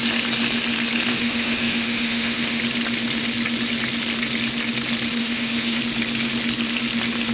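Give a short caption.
Breaded pork chops shallow-frying in hot oil in a skillet: a steady sizzle with fine crackling.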